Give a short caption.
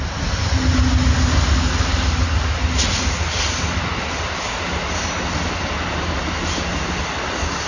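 Diesel locomotive approaching and passing below.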